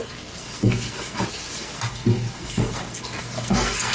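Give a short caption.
Bitter gourd (ampalaya) leaves being washed by hand in a stainless steel sink: water splashing and sloshing in short bursts, with occasional knocks of a metal colander against the sink.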